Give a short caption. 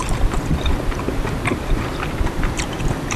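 Close-up chewing of cooked shrimp.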